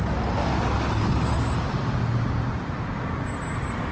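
Road traffic on a busy multi-lane street: a steady rumble of passing cars, swelling about a second in and easing slightly after about three seconds.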